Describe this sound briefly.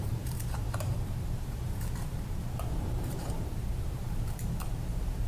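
Small scissors snipping thin paper: a string of short, irregularly spaced snips as little triangles are cut into a paper strip. A faint steady low hum sits underneath.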